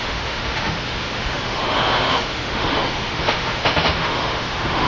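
A person breathing slowly through the nose close to the microphone, several soft breaths a second or two apart. A quick run of small clicks about three seconds in, from hands handling the wires and heat-shrink tubing.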